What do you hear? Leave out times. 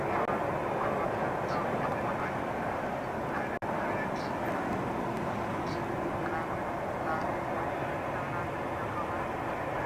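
Boeing 787 Dreamliner's twin turbofan engines running at taxi power as it rolls onto the runway.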